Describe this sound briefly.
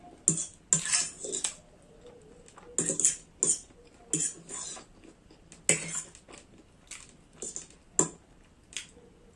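Someone eating spicy instant ramen noodles.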